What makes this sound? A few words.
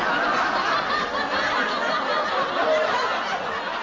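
laughter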